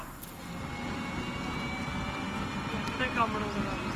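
Steady low rumble of an open-sided passenger rickshaw travelling along a road, with a faint steady high whine from about a second in. A man's voice starts near the end.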